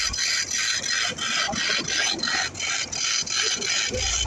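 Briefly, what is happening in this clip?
Manual chain hoist being worked to move a suspended Actros truck gearbox.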